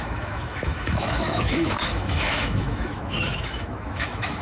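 Concrete pavers knocking and scraping as they are set down on sand and lifted from a stack: a few sharp clacks about one and a half seconds in, with lighter taps and scuffs around them.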